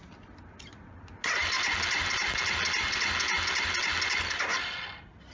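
Suzuki Grasstracker BigBoy's single-cylinder engine being cranked over for about three and a half seconds with the throttle wide open and a compression gauge in the spark-plug hole, so it does not fire. It goes in even pulses, about four a second, one for each compression stroke, while the gauge climbs to about 12 kg/cm².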